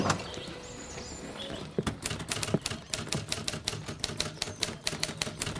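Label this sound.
typewriter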